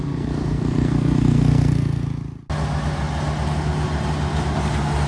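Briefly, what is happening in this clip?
Kubota DC-105X combine harvester's diesel engine running at a steady pitch.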